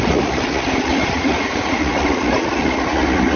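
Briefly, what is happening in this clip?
Electric RRX regional train running past on the bridge tracks: a steady rumble with a faint high whine above it. Wind buffets the microphone.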